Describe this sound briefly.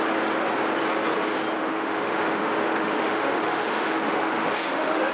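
Steady mechanical drone with a constant low hum underneath, running evenly without pauses or strokes, typical of bakery machinery.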